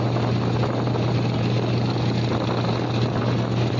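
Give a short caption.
Motorboat engine running at a steady low drone, heard from aboard, over a constant rushing noise of water and wind.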